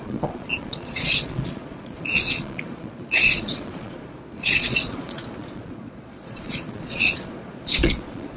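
A butcher's knife slices fat and sinew off a raw Japanese Black (Kuroge) Wagyu knuckle in a series of short slicing strokes, roughly one a second. A dull thump about eight seconds in and another near the end come from the heavy piece of meat being shifted and turned over on the board.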